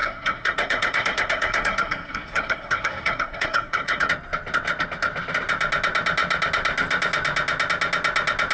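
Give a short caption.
Roller coaster chain lift hauling a train up the lift hill.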